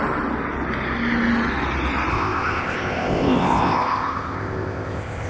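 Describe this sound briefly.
Road traffic.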